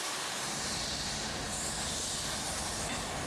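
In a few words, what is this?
steam locomotive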